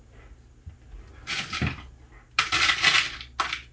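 Light metal clinking and rattling in several short bursts as a steel drawer slide is handled and its runners moved.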